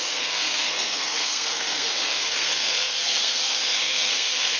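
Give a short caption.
Buildskill electric angle grinder with a sanding disc running steadily, its motor whining as the disc sands a piece of carved wood.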